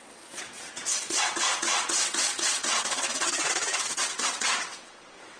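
Rapid rubbing strokes, about four a second, that merge into one continuous rub midway and stop suddenly about four and a half seconds in.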